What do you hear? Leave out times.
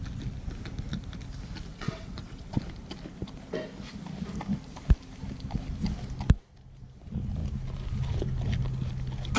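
A dog eating raw offal from a plastic tray: wet chewing, licking and irregular small clicks.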